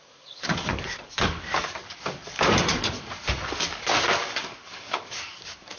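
A quick run of knocks and thumps with rustling, starting about half a second in, as a girl bustles about a bedroom and throws her coat and bag onto a desk; the loudest thump comes about two and a half seconds in.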